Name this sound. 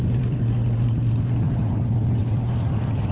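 armoured vehicle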